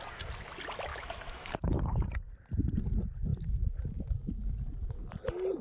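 Water splashing and sloshing as a fish is rinsed by hand in a shallow river. Less than two seconds in, the sound suddenly turns muffled into a heavy, choppy rumble.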